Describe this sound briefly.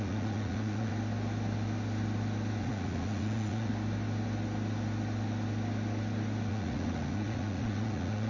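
Electric dog grooming clippers running with a steady low hum.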